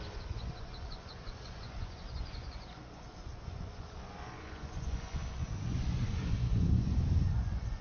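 Wind buffeting the microphone, a rough low rumble that grows louder over the last few seconds. Faint high chirps repeat through the first few seconds.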